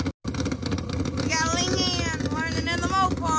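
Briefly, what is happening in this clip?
Dodge Demon drag car's engine running steadily at idle, with no revving.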